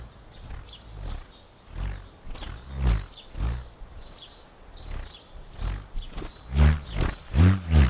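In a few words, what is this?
bullroarer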